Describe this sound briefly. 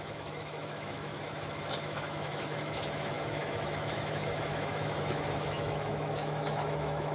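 Steady hum of workshop machinery, growing gradually louder, with a few light metal clinks as a cast brake cylinder body is unbolted from a lathe faceplate fixture.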